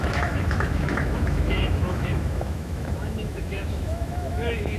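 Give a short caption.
Distant players' voices calling and shouting on the field.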